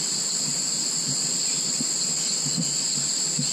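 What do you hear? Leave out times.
Steady insect chorus in forest, a continuous high shrilling at two pitches.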